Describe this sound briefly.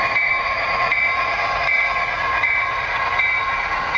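Model diesel train running along its track with a steady whine.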